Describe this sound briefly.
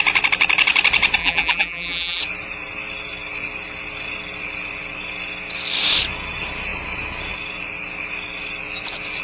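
Barn owls at the nest giving harsh rasping hisses.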